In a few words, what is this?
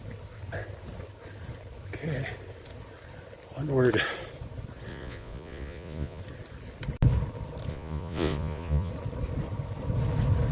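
bicycle riding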